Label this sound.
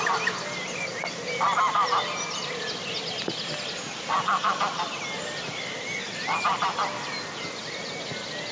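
goose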